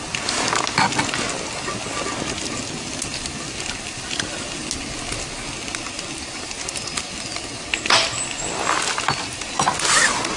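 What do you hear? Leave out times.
Bacon sizzling in a cast-iron skillet over a wood campfire, with frequent sharp pops and crackles from the fat and the fire.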